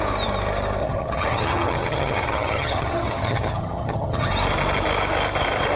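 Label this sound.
chainsaw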